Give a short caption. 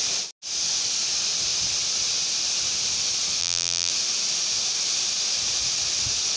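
A tall waterfall pouring into its plunge pool.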